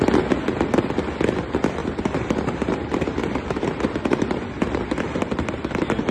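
Fireworks display going off in a dense, unbroken run of bangs and crackling, many reports a second.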